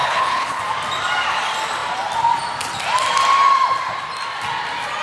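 Volleyball rally in a large echoing hall: sharp slaps of the ball off players' arms and hands over a steady hum of crowd voices. Several short high squeals, the loudest about two and a half and three and a half seconds in.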